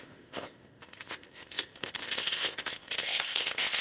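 A few light clicks and taps, then from about two seconds in, the wrapper of a baseball card pack crinkling steadily as it is handled and opened.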